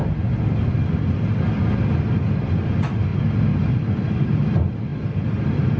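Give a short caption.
Matterhorn Gotthard Bahn train rolling along the track, heard from its open-air viewing car: a steady rumble of wheels and running gear.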